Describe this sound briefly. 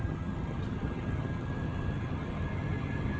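Cabin noise of a Jetstar Japan Airbus A320-200ceo in flight, heard from a forward seat: a steady low rumble of engines and airflow.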